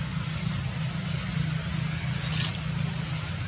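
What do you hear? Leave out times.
Steady low engine drone, with a few short high-pitched chirps.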